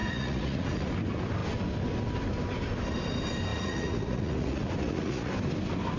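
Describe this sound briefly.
Freight train of coal hopper cars rolling by with steady wheel clatter and rumble.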